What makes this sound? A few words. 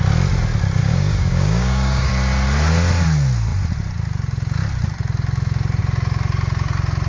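motorcycle engine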